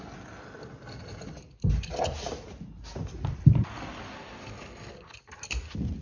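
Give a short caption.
Irregular clicks, knocks and thumps of hand work installing a stair carpet runner.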